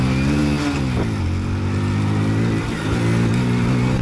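Hero Splendor motorcycle's single-cylinder four-stroke engine under riding load off-road, its pitch rising and falling with the throttle. It revs up in the first second, eases off, and rises again about three seconds in.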